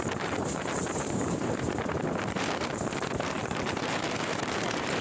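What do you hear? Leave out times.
Steady wind buffeting the microphone over the engine and tyre noise of an open safari vehicle driving on a dirt track.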